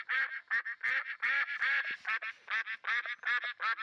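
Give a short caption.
Piglets squealing in short noisy bursts. After a break, an aracari gives a series of sharp calls, each falling in pitch.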